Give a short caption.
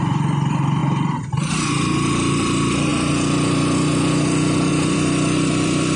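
Motorcycle engine of a tricycle (motorcycle with sidecar) running steadily at cruising speed.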